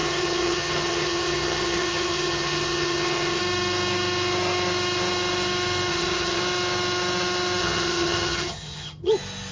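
Milwaukee M12 Fuel 3404 hammer drill boring a quarter-inch hole into a concrete block: a loud, steady motor whine for about nine seconds, then it stops, with a brief loud burst about half a second later.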